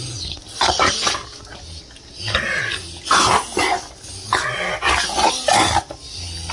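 A dog eating and licking, first from a bowl and then at a plastic tub lid: wet smacking and lapping in irregular bursts, with sharp clicks of tongue and muzzle against the bowl and lid.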